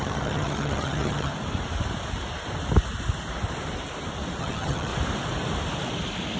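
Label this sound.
spillway water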